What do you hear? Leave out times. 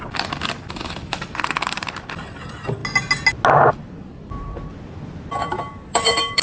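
Mixing-bowl prep sounds: dry flour and seasoning poured into a ceramic bowl, bowls and utensils clinking, and milk poured into a bowl with a wire whisk in it. It comes as a string of short pours and rustles, with several ringing clinks.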